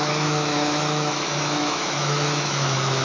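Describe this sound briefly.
A 3M 6-inch random orbital air sander with a hooked-up dust-extraction hose runs steadily while sanding a solid-surface (Corian-type) countertop: a constant whirring hum with a strong airy hiss.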